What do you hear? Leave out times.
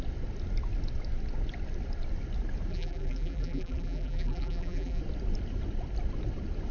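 Aquarium air stone bubbling, a steady watery trickle over a low rumble.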